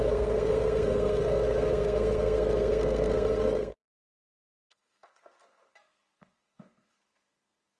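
Subaru Impreza's flat-four boxer engine idling at the exhaust tip, a steady pulsing run that cuts off suddenly about three and a half seconds in. After it only a few faint clicks and taps are heard.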